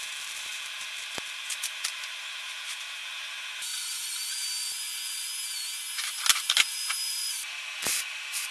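MIG welding on a steel frame, a steady crackling hiss. About three and a half seconds in, an angle grinder takes over with a high whine as it grinds the steel, for about four seconds. Near the end, short separate bursts of MIG tack welds join bent steel rings.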